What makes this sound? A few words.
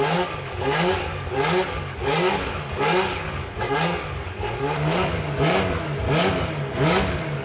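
car engine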